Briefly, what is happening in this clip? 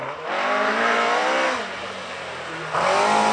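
Rally cars driven hard through a bend on a snowy stage, one after another: engine revs climbing and dropping in steps through gear changes as each car approaches and passes.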